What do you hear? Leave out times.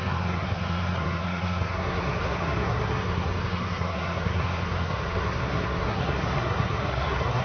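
Truck engine idling steadily, a low even hum.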